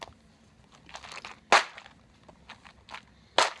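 Clear plastic compartment cases being handled: a series of short plastic clicks, knocks and rustles, the two loudest about halfway through and shortly before the end.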